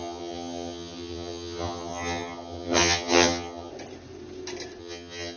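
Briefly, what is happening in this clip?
A Fiat 147 race car's engine running at low speed, heard from inside the cabin. Several short, sharp noises cut across it.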